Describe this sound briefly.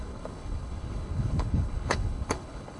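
Sharp metallic clicks and clacks of a Desert Tech SRS-A1 bullpup bolt-action rifle being loaded with a fresh type of ammunition.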